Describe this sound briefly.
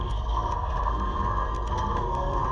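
Race car engine heard from inside the car at racing speed over a heavy road and wind rumble.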